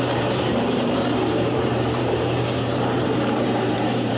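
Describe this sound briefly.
Small foundry sand muller running: its electric motor drive hums steadily while the muller wheel and plows churn and scrape molding sand around the steel tub.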